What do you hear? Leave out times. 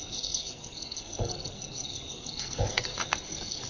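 Crickets chirping in a steady, evenly pulsing rhythm, with a few soft knocks and rustles in between.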